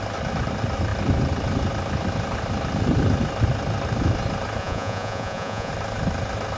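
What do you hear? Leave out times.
Ford Transit van's engine running at low speed as the van creeps forward.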